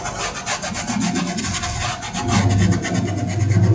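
Soft, quick rubbing strokes of a small paintbrush working paint into cotton fabric, faint and rapidly repeated. A low steady hum comes in about halfway through.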